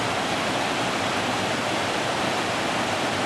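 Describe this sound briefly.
River rapids rushing steadily, the water breaking white across the river's width: a loud, even rushing.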